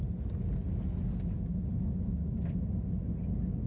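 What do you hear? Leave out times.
Airbus A320 rolling along the runway after touchdown, heard from inside the cabin: a loud, steady low rumble of engines and wheels on the runway.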